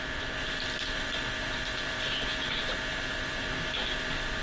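Steady electrical hum, with a few faint small clicks and a soft rustle over it.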